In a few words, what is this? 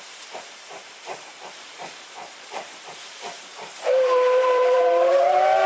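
steam locomotive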